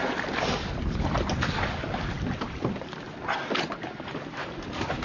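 Wind buffeting the microphone and sea water rushing and slapping around a small open boat.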